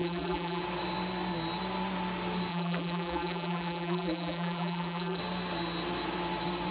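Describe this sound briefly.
Upright vacuum cleaner running on carpet: a steady motor hum with a high whine above it, the pitch dipping briefly now and then.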